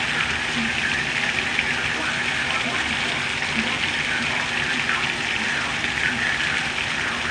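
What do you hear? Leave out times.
Torrential hurricane rain pouring down, a dense, steady hiss of drops on pavement, lawn and standing floodwater.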